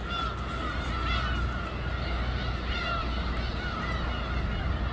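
Many birds calling at once: short, repeated, overlapping calls over a steady low rumble.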